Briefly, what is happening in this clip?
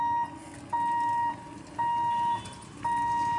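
Electric multiple unit (EMU) train's horn: about six short blasts.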